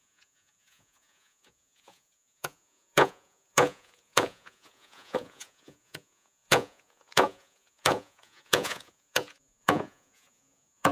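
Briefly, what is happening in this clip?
Wood being chopped with a bladed tool.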